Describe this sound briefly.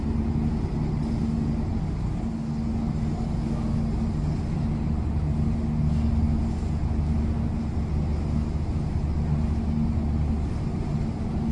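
Steady low machinery hum, unchanging throughout, with a few faint clicks over it.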